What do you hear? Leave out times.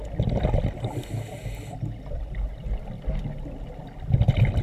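Scuba regulator breathing heard underwater.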